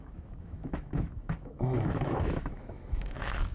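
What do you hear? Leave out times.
Scattered knocks and clicks with bouts of rustling and scraping: fishing tackle and rods being handled on a bass boat's deck.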